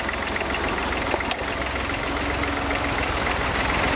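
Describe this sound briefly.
Fordson Dexta tractor's engine running steadily under load as it pulls a mounted plough through the soil.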